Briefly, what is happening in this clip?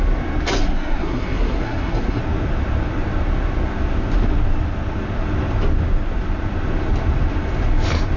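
Cab noise of a UTTZ-6241.01 (MAZ-203T) trolleybus on the move.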